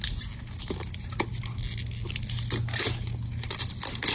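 Wrapper being torn and peeled off a plastic toy capsule by hand, in a series of short rips and crinkles, the loudest about three seconds in.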